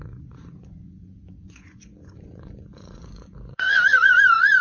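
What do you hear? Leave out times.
Cat sounds in three parts.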